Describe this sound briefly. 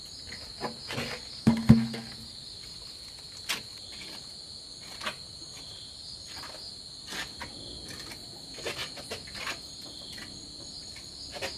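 Crickets trilling steadily at a high pitch, with scattered short knocks and scrapes from a trowel and a plastic bucket as wet cement mortar is tipped out and spread.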